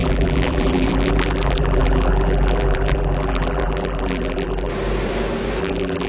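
Steady running of the refrigeration units that keep an ice bar frozen: an even rushing fan noise over a low rumble, with a few faint steady hum tones. A light click comes near the start.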